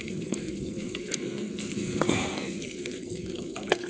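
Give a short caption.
Wet mud squelching and sloshing as a bare hand and arm dig and grope deep in a waterlogged mud crab burrow, with many short, irregular wet smacks and clicks.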